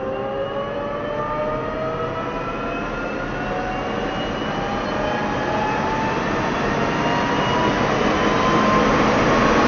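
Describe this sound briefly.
CNC lathe spindle spinning up a large round bar.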